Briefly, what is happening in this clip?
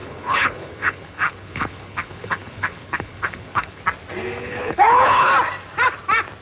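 A man's high-pitched comic crying.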